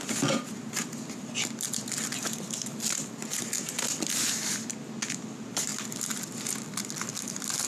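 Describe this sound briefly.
Trading card pack wrappers from a box of 1990 Score football crinkling and tearing as the packs are handled and opened, in irregular crackles and rustles.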